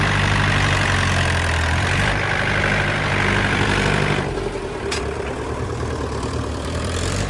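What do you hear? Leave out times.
Diesel engines running steadily, in three stretches split by sudden cuts. First the JCB 3DX backhoe loader and tractors run at the loading spot.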